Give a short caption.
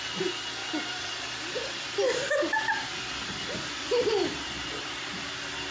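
Roomba robot vacuum running with a steady hum, under several short pitched vocal sounds that rise and fall.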